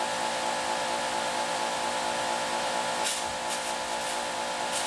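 Bauer 2300 PSI brushless electric pressure washer running steadily while spraying through an oversized 3.5 mm 15-degree nozzle: a constant motor-and-pump hum over the hiss of the water jet, with two brief sharper hisses about three and five seconds in. With this large orifice the pressure falls to about 600 PSI.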